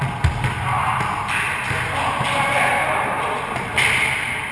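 Wallyball rally: the ball is struck and slams off the court walls, with sharp hits about half a second in and twice near the end, echoing in the enclosed racquetball court.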